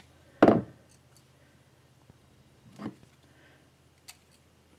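Steel pliers clicking and shifting as two copper wires are twisted together into a splice. A single louder knock comes about a second in, with a softer one near the middle and a few light clicks later, over a low hum.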